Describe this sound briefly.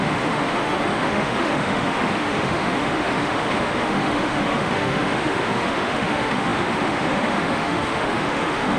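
Steady rain falling, an even hiss of many drops that holds level throughout with no lulls or gusts.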